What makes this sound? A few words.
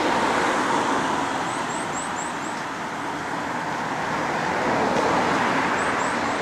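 car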